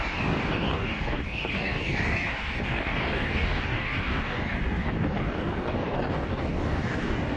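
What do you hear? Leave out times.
A go-kart running flat out round an indoor track, heard from on board: a steady engine rush with wind buffeting the microphone.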